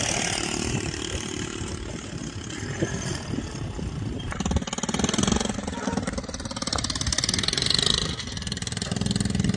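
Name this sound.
motorcycle engine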